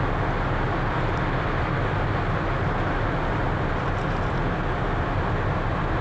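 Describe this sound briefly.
Steady low engine drone of a passing tanker ship, under a constant rush of wind and water.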